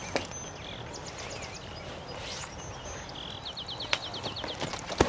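A songbird singing against quiet outdoor background noise: two short runs of rapid, repeated high notes, one about half a second in and one near three and a half seconds in. Near the end, a horse's hooves start striking the arena dirt.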